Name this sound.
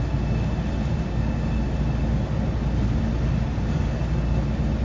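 hum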